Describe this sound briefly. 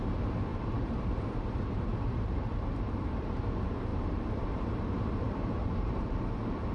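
Steady road and engine noise inside a moving car's cabin, deep and even throughout.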